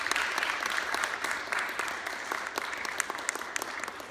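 Audience applauding, dense clapping that slowly thins and fades toward the end.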